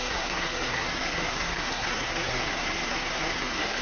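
Engines of parked ambulances idling, a steady drone with a faint steady high whine over it.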